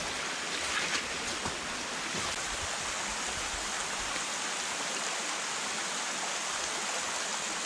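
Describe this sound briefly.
Small woodland brook running.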